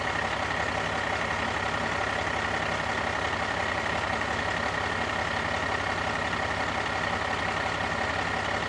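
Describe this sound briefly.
Steady simulated diesel engine sound from RC toy construction vehicles.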